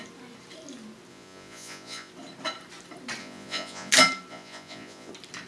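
Snow crab leg shells cracking and clicking as they are broken apart and handled, a run of scattered sharp clicks with one loud crack about four seconds in that rings briefly.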